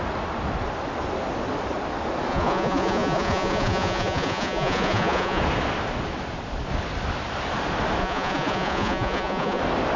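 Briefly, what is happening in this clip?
Ocean waves washing over a flat reef shelf, foamy water sheeting across the rocks and rising and falling in surges, with wind buffeting the microphone.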